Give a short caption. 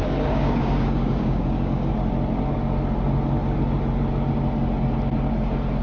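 Sea-Doo jet ski engine running at a steady cruising speed, a constant drone over the rush of water along the hull.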